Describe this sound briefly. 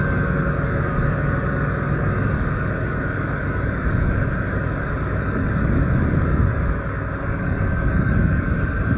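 Large truck engine idling steadily, with a steady high whine over the low rumble.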